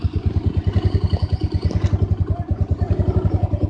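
Motor scooter engine running steadily at idle, an even putter of about ten pulses a second.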